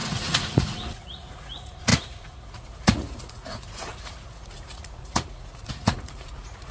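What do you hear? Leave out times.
Irregular sharp knocks of a knife chopping into the soft stem of a wild banana plant.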